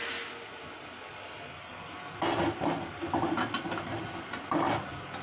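Roasted urad dal grains sliding off a pan onto a steel plate with a brief rushing hiss, then a string of sharp metallic knocks and clatters of cookware against the plate, loudest about four and a half seconds in.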